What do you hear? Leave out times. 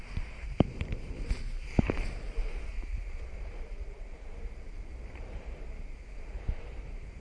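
Wind rushing over an action camera's microphone on a paramotor in flight.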